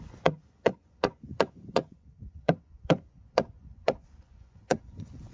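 Black rubber mallet knocking a cedar stave of a wood-fired hot tub to seat it against the round floor. About ten sharp, dull knocks come roughly half a second apart, with a short pause partway through and a last knock near the end.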